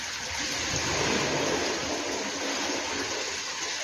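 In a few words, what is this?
wind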